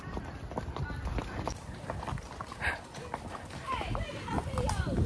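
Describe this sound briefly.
Horse hooves clip-clopping at a walk on a dirt trail, recorded from the saddle.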